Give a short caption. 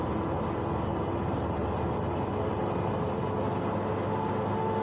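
Cabin noise of a PAZ-32054 bus under way: the rumble of its ZMZ-5234 V8 petrol engine and drivetrain with a whine that rises slowly in pitch as the bus gathers speed.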